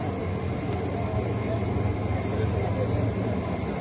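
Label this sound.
street ambience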